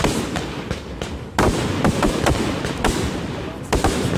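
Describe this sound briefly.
Aerial firework shells bursting in quick succession.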